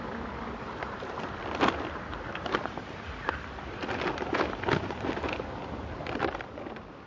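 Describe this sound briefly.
Dry fish-feed pellets pouring from a sack into a large aluminium basin, a steady granular hiss.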